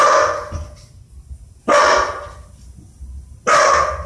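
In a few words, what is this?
dog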